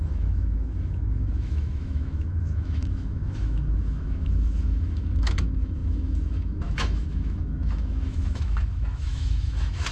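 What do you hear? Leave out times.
Steady low rumble and hum of a ro-ro ferry's engines and machinery, heard on board.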